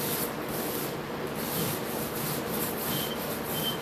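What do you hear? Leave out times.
Paint roller on an extension pole rolling wet screen paint back and forth over a flat board: a continuous rubbing, with a steady low hum underneath.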